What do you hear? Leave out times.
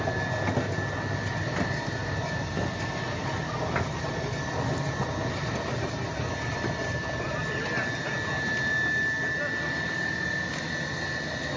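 Poultry deboning machine (bone-meat separator) running: a steady mechanical drone with a high whine on top.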